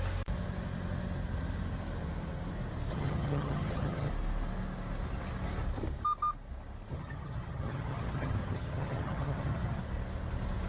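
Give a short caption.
A vehicle driving along a dirt road.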